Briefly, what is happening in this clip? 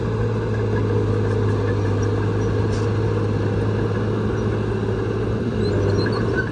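Heavy diesel earthmoving machinery running steadily at a constant engine speed.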